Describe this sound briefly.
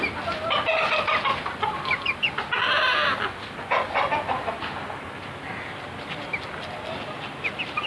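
Domestic hens clucking.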